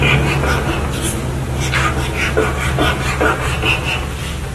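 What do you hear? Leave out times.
Felt-tip marker drawing zigzag lines on paper.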